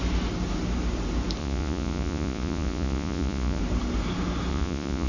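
Steady low hum with an even hiss over it: constant background room noise, with no distinct event.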